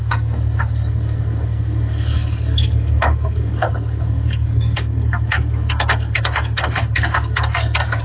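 Mercedes-Benz truck four-cylinder diesel engine running with a steady low hum, under sharp, irregular metallic clicks of a spanner working on a high-pressure fuel line fitting at the unit pump. The clicks start about three seconds in and come fast and often from about five seconds on.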